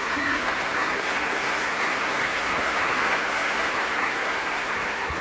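Audience applause, a steady dense clapping that tapers off near the end.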